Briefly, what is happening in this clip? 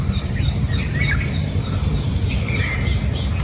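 Steady, high-pitched trilling of an outdoor insect chorus.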